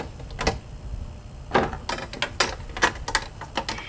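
Irregular hard plastic clicks and knocks, about a dozen, as a chrome trim strip is handled and set against a black plastic car grille.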